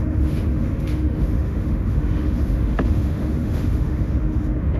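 Steady low room hum, with a single faint click about three seconds in.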